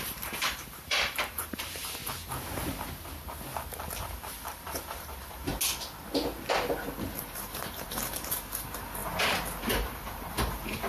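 Pet rabbits chewing cabbage leaves: irregular small crunches with a few louder rustles of leaves being pulled and shifted.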